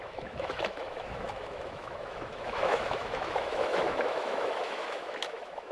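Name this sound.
waves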